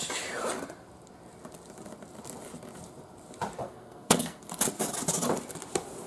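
Packing tape on a cardboard shipping box being slit and torn open along the lid seam, with cardboard rustling and scraping. Two sharp knocks stand out, about four seconds in and near the end.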